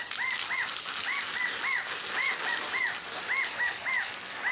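Garden hose spray nozzle hissing as water splashes over a miniature horse. Over it comes a rapid run of short, high, rising-and-falling chirping calls, about four a second, from an animal that cannot be identified.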